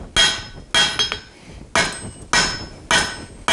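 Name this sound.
hammer on anvil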